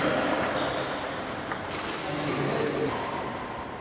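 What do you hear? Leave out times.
Table tennis rally: the celluloid ball clicking off bats and the table at irregular intervals, over background voices.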